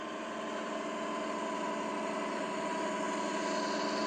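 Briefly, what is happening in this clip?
Simulated truck engine sound from the RC Ural 4320's Das Mikro TBS Mini sound module, played through its small onboard speakers. It runs steadily and grows louder as the truck drives closer.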